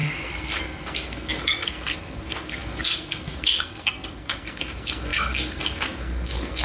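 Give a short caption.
Close-up mukbang eating sounds: two people slurping bibim-myeon noodles in sauce and chewing, with many small wet clicks and smacks.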